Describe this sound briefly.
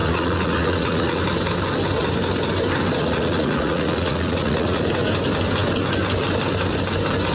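Crawler-mounted rock drilling rig hammering a hole into rock: a steady, rapid percussive clatter over its running engine.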